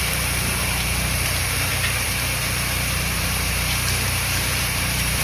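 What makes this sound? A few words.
pressure washer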